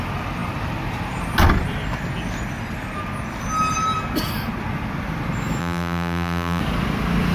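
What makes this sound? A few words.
car tailgate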